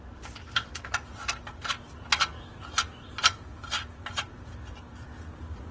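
Light, sharp metal clicks, irregular at a few a second, as the oil drain plug is run back into the oil pan of a 2019 Nissan Frontier; they stop about four seconds in.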